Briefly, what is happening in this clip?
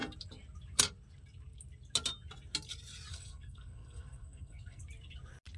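A metal serving spoon clinks and scrapes against a metal kadai and steel plates as chicken curry is dished out onto rice.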